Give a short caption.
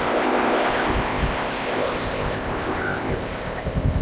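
Sea surf washing in surges.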